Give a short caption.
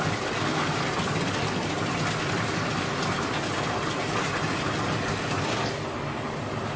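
Water running into a bathtub and splashing over a small dog being rinsed of shampoo: a steady rush of water.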